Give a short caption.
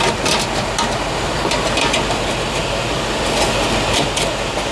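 Scattered sharp clicks and light knocks of plastic clips and screws being fitted by hand into a car's underbody cover, over a steady background hiss.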